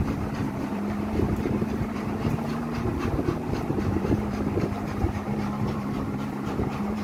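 Electric ceiling fan running with a steady low hum, overlaid by irregular rustling and light knocks.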